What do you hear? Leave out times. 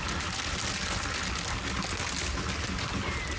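Outdoor ambience.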